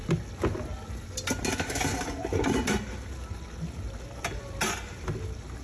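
Metal kitchen utensils clicking and clattering against cookware in a few quick clusters, the busiest stretch in the middle, over the low hiss of a pan of sauce simmering.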